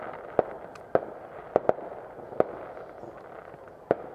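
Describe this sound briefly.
Fireworks display.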